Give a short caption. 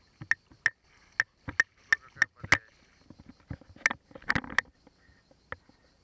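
Footsteps wading through a shallow pebbly river in sandals: irregular splashes and stones knocking underfoot.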